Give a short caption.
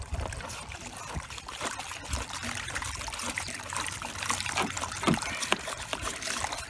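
Muddy water thick with mineral sediment gushing and splattering from the open drain hole at the bottom of a hot water heater tank onto wet gravel. The drain valve was taken off because it was plugged with built-up minerals. A steady wash of water with many small splatters throughout.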